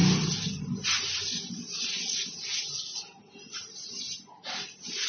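A bare hand kneading crumbly chhena on a steel plate, kneading it toward a smooth dough: soft, irregular scraping and rustling strokes of palm and fingers against the metal, with two brief pauses.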